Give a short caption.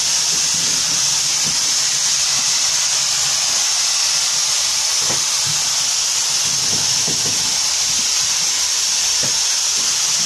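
Compressed-air gravity-feed spray gun spraying paint: a steady, loud hiss of air and atomised paint.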